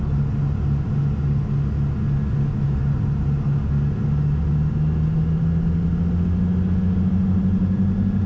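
The twin piston engines of a Cessna 421C, heard from inside the cockpit, running steadily and then rising in pitch about four and a half seconds in as the throttles are advanced for the takeoff roll.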